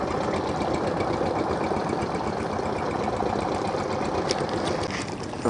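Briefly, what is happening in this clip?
Spinning fishing reel cranked steadily by hand, a fast, even whirring of its gears as line is wound in on a small hooked fish.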